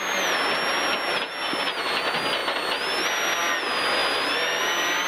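Ford Sierra Cosworth rally car's turbocharged four-cylinder engine heard from inside the cabin, working hard on a snowy stage. The revs fall over the first two seconds, then climb again about three seconds in and stay high.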